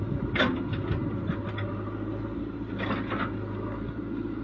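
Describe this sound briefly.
JCB 3DX backhoe loader's diesel engine running steadily while its bucket works into a rocky slope.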